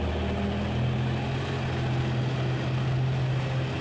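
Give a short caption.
Diesel engine of a giant mining dump truck converted for passenger rides, pulling away and driving off under load.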